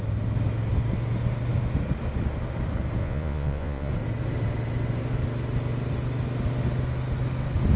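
Honda XL750 Transalp's parallel-twin engine running steadily at a light cruise of about 30 mph, with wind noise over it.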